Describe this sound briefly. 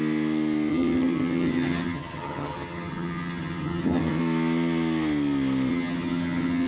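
Honda CRF250R four-stroke single-cylinder dirt bike engine being ridden hard, revving up and down with the throttle so its pitch rises and falls again and again.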